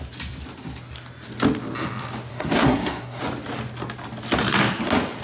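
Scissors snipping and scraping at the packing tape on a cardboard shoebox, with cardboard rustling and a few sharp knocks as the box is handled.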